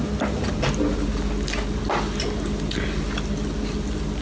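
A person eating with their hand: quiet chewing with small mouth clicks, and faint handling of food in a plastic takeaway tray. One sharper click about two seconds in.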